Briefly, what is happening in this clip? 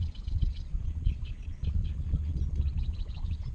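Birds chirping rapidly over a low, uneven rumble of wind on the microphone.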